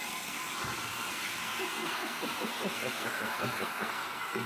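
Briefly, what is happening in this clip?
A 1500-watt air-gun pet blow dryer blowing steadily on a wet dog's coat.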